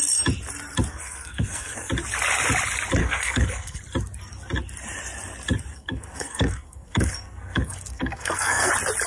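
Spinning reel being cranked to retrieve a lure, with many irregular small clicks and knocks from the reel and rod handling.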